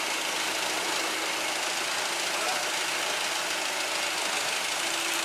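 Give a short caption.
Yale forklift engine running steadily, with a low hum that comes and goes.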